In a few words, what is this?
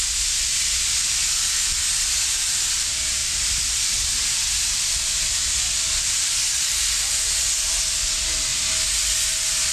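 steam locomotive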